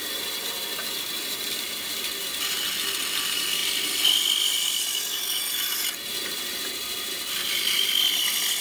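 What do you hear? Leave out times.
Delta band saw running steadily.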